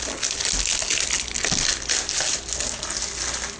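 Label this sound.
plastic wrapper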